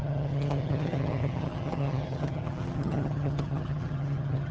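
A steady low hum under rushing wind noise on the microphone.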